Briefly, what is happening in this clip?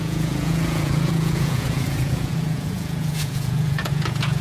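A vehicle engine runs close by.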